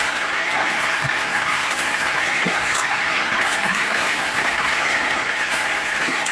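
Battered chicken deep-frying in hot oil: a steady sizzle of bubbling oil, with a few light clicks of metal tongs.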